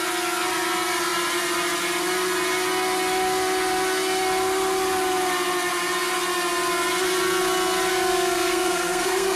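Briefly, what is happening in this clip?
DJI Mavic Mini quadcopter in flight.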